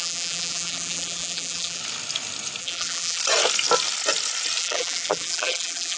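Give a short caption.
Sliced onion and garlic sizzling in hot oil in a metal karahi.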